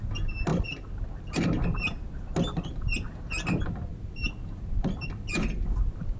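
Footsteps and camera handling noise as someone walks on grass, a sharp knock about once a second, with short high-pitched chirps in between and a steady low rumble underneath.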